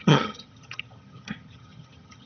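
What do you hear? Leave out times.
Small splashes and drips of water around a wire-mesh fish trap held at the surface.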